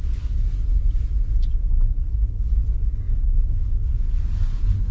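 Steady low rumble of a four-wheel-drive vehicle's engine and tyres, heard from inside the cabin as it rolls slowly through snow.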